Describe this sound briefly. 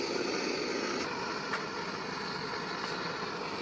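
Gas blowtorch flame burning with a steady rushing noise while a radiator tank seam is soldered.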